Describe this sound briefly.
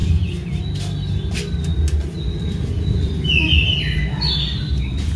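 Scattered short, high chirps, several falling in pitch, over a steady low rumble.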